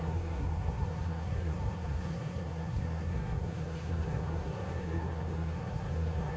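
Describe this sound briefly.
Motorboat engine running steadily at speed while towing, a constant drone with a faint steady whine above it, mixed with the rush of the churning wake and spray.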